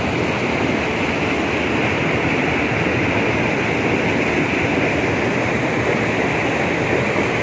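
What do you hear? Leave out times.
Stream water rushing and splashing over boulders and down small waterfall cascades: a steady, even rush.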